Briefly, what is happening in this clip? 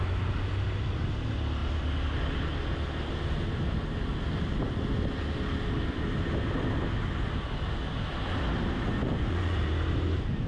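Honda CG 160 Titan's single-cylinder four-stroke engine running steadily under load on an uphill climb, mixed with wind buffeting the microphone.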